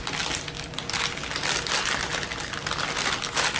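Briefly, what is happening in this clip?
Thin clear plastic packaging bags crinkling and rustling unevenly as hands handle them and pull one open.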